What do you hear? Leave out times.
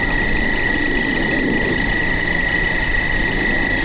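Steady, unbroken high-pitched trill of crickets in an evening insect chorus, over a low rumble on the microphone, with a few brief very high chirps.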